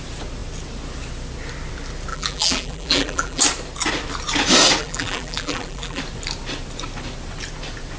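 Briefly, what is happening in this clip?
Thin, flat Calbee Potato Fry barbecue potato chips being snapped and bitten.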